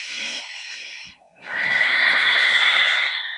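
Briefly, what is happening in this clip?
A person breathing audibly while moving through yoga poses.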